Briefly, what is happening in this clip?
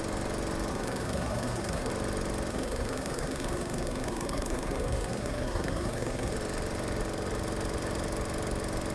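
Harley-Davidson Shovelhead V-twin motorcycle engine idling steadily, its firing pulses even, with no revving.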